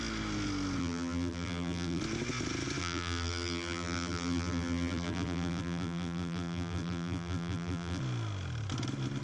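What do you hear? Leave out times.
Arctic Cat M8000's two-stroke twin running on the stand, revved with the drive belt off so the primary clutch can be checked for wobble.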